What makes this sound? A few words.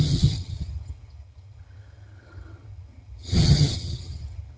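breathing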